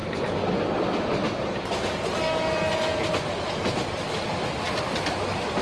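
Passenger train running along the rails, its wheels clattering over a steady rumble. A short steady tone sounds about two seconds in and lasts about a second.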